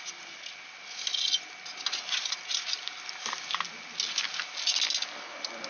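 Wood campfire crackling and popping in a metal fire stand, with a few louder spits of hiss. Metal tongs clink against the logs and stand near the start.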